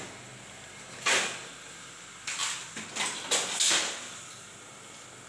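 About five short clunks and scrapes of X-ray equipment being handled and moved, coming in the first four seconds, then quieter.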